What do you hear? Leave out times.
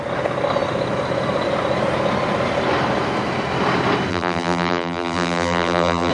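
Diesel engine of a Kenworth semi tractor pulling a trailer, running at low speed as it manoeuvres.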